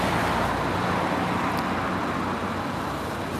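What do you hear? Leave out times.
Steady rumble of road traffic and vehicle engines, with a faint low engine hum underneath.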